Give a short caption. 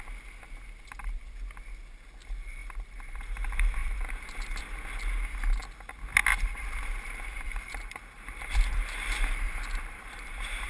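Mountain bike running fast down a dry dirt trail, heard from a camera mounted on the bike: low wind rumble on the microphone, tyres on loose dirt and the bike rattling, with a few sharp knocks over bumps.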